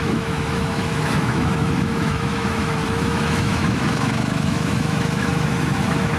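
Caterpillar bulldozer's diesel engine running steadily, with a steady whining tone over the engine noise.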